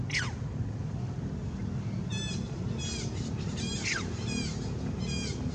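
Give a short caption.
High-pitched animal calls.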